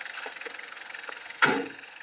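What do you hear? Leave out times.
An old van driving in and coming to a stop, its running noise fading.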